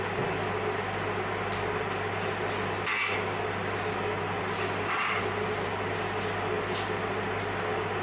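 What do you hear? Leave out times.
Off-camera household clatter over a steady hum.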